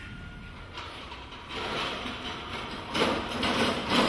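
Scraping and rattling of a studio light stand being moved and adjusted by hand, starting about two seconds in and getting louder near the end.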